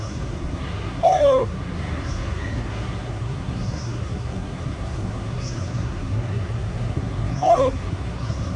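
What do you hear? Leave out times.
Young macaque giving short, falling whimpering coos.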